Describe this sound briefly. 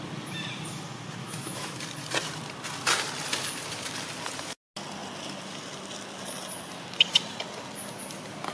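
Dry fallen leaves rustling and crackling as a long-tailed macaque moves and picks through the leaf litter, with a few sharp clicks, over steady outdoor forest ambience with faint high insect or bird chirps.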